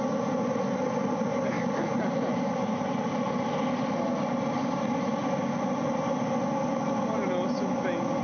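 Oil burner firing hard through a red-hot steel pipe, giving a steady rushing noise with a steady hum underneath.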